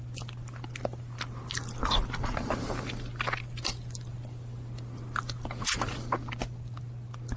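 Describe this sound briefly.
A thumb being sucked.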